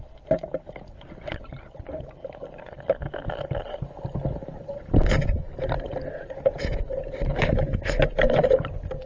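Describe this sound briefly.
Water rushing and sloshing against an underwater camera as a diver swims, with scattered knocks and clicks on the housing and a faint steady hum.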